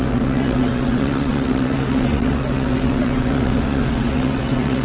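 Steady low machine hum with an even hiss behind it.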